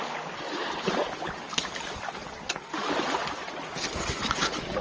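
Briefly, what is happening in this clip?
Dry dead branches and brush crackling, snapping and rustling as someone pushes and climbs through them, with scattered sharp snaps and footfalls on sand.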